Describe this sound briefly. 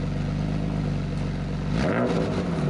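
BMW E36 M3 straight-six breathing through a newly installed UUC Corsa exhaust, heard at the tailpipes on its first start: the engine fires and settles into a steady idle.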